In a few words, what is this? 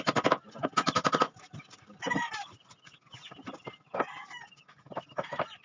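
rooster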